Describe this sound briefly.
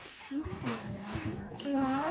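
Voices talking at some distance, a child's voice among them, over a faint rushing noise.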